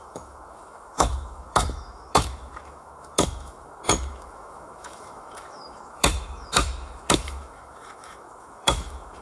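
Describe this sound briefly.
Small hatchet chopping into a thin upright wooden pole: sharp strikes in quick runs of two to five, with short pauses between the runs, over a steady faint background hiss.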